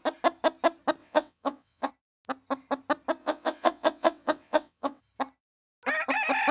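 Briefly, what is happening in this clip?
Hens clucking in fast runs of short repeated notes, in several spliced clips cut off abruptly by silent gaps.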